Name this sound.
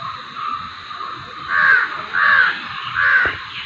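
bird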